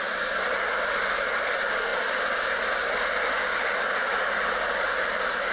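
Steady hiss of radio static, a radio between stations, slightly louder from about half a second in.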